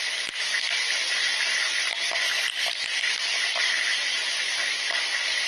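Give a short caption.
Heavy rain falling: a steady hiss dotted with many sharp ticks of drops striking close by.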